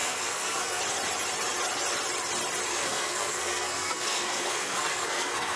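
Automatic aerosol-cap assembly machine running: a steady, dense mechanical noise with a hiss-like top and no clear beat.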